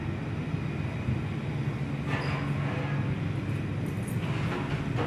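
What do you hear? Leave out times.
Large stainless steel pot at a vigorous rolling boil: a steady churning noise over a low hum.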